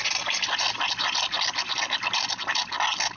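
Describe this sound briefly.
Whipped cream dispenser being emptied into a stainless steel sink.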